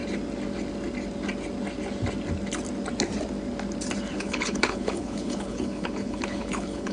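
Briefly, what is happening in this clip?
A man chewing food close to the microphone, with scattered small clicks and a steady low hum underneath.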